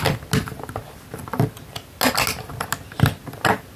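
Plastic Lego bricks clicking as they are pressed together and set down on a wooden table: a string of sharp clicks, with a quick cluster of them about two seconds in.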